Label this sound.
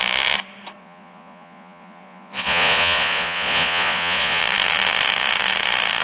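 welder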